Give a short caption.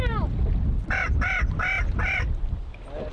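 Duck calling in repeated runs of quick, arching nasal notes over steady wind and water noise.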